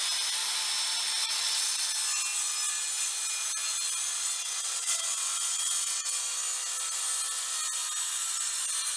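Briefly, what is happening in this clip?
Corded circular saw cutting a wooden board.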